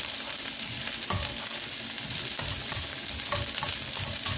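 Chopped garlic sizzling in hot oil in a wok, stirred with a spatula that knocks and scrapes against the pan now and then.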